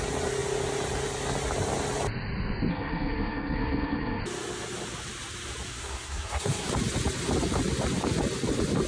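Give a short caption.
Suzuki outboard motor running at speed, with the wake rushing and the hull slapping on the water.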